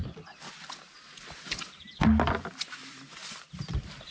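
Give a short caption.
Handling noise as gear is moved about in and around an inflatable boat: four louder dull thumps and knocks and a few fainter ones, with rustling in between.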